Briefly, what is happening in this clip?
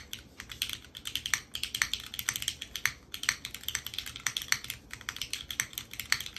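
Fast continuous typing on a SINGAKBD Kohaku R2 custom mechanical keyboard: lubed and filmed Cherry MX Black linear switches on an aluminium leaf-spring plate with a soldered PCB, GMK keycaps and no foam.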